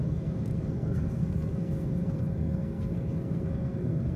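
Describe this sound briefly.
Steady low rumble inside the cabin of an Airbus A330-300 taxiing.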